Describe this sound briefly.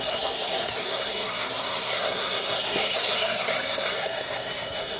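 Toy train locomotive's small electric motor and gears whirring steadily as it runs along plastic track.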